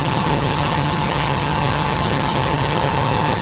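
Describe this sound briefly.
Steady low rumble of running engines.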